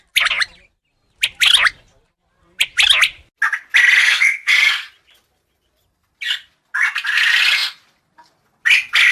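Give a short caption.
Quail calling: short, harsh calls, some single and some in clusters of two or three, separated by silent gaps.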